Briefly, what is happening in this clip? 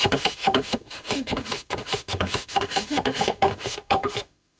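A hand tool rasping or scraping on wood with rapid, continuous strokes.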